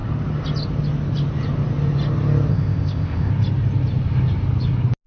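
Steady low drone of road traffic, with scattered short high chirps over it. The sound cuts out abruptly for a moment near the end.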